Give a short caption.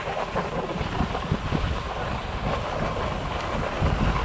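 Wind rushing over a GoPro's microphone while skiing downhill, a steady low rumble with gusts, mixed with the hiss and scrape of skis on groomed snow.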